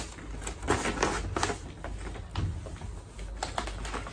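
Gift-wrapping paper crinkling and rustling in short, irregular crackles as it is pulled open by hand.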